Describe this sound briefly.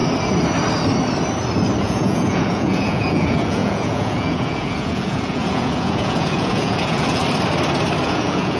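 Big Thunder Mountain Railroad roller coaster's mine train running along its steel track: a steady rumble and clatter of wheels on rail.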